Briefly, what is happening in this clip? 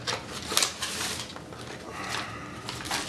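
Cardboard shipping box being opened by hand: a series of sharp crinkles and taps from the box flaps and paper, with rustling as a paper packing slip is pulled out.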